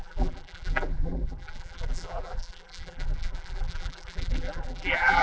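A hand tool scraping and rubbing along the face of a freshly sawn red oak board in quick, repeated strokes. A brief wavering voice-like sound comes near the end.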